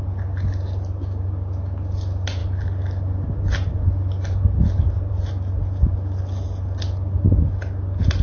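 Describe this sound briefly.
Scraping and picking at frozen-hard yogurt in a small plastic cup with a utensil: irregular sharp little clicks and scratches, over a steady low hum.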